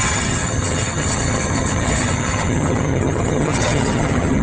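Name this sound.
train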